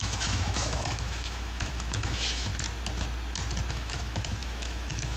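Typing on a computer keyboard: a faint run of irregular, quick key clicks.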